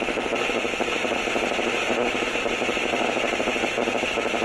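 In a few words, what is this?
machine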